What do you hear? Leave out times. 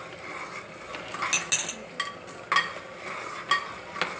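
Yogurt and turmeric paste sizzling steadily as it fries in hot mustard oil in a pressure cooker, at the stage where it is cooked until the raw turmeric smell goes. A spatula stirs it, scraping and knocking against the pot at irregular moments.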